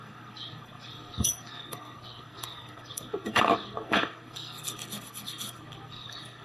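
Small metal manicure tools clinking and clattering as they are handled, put down and picked up: a light click about a second in, a louder clatter a couple of seconds later, then a brief quick rattle.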